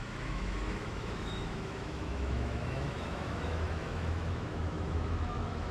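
Steady low background rumble and noise, growing slightly louder about half a second in, with no distinct events.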